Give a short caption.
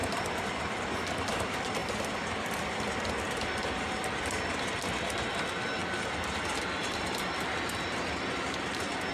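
O gauge model trains running on the layout's track: a steady rolling rumble from the wheels, with irregular clicks as they cross rail joints and switches.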